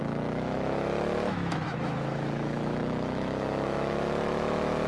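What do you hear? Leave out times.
Triumph Bonneville T120's parallel-twin engine, heard from the rider's seat while riding.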